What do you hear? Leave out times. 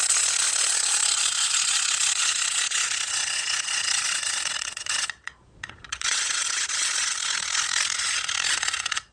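Tin wind-up toy ambulance: its key is wound with a few clicks.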